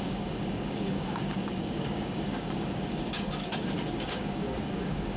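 Steady cabin noise inside an Airbus A320 taxiing before takeoff: engines at idle with a low drone, and a few light rattles about halfway through as the aircraft rolls.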